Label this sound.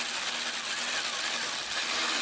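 power tool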